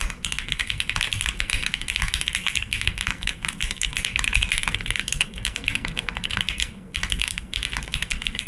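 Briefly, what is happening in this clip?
Fast, continuous typing on a NingNing60 mechanical keyboard with lubed Gateron Milky Yellow Pro linear switches, CRP keycaps, an aluminium plate and gummy O-ring mounting, a creamy, slightly pingy sound.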